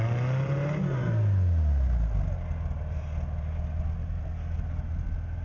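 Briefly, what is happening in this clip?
Chain-drive rock buggy's engine revving hard on a steep rock climb.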